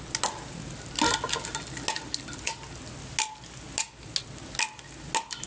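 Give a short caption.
Schrade SCHF44 double-edged steel dagger chopping and slashing into a wooden post.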